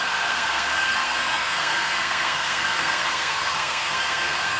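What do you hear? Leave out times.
Handheld hair dryer running steadily, a continuous rush of air with a faint steady whine from its motor.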